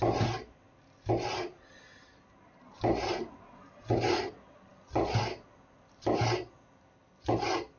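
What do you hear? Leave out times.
Kitchen knife cutting a block of deep-fried tofu (atsuage) on a wooden cutting board.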